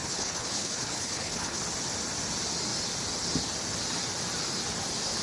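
Steady high-pitched chorus of insects, with a single short knock about three seconds in.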